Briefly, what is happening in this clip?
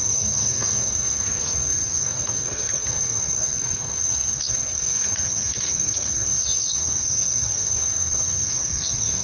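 Steady high-pitched drone of insects.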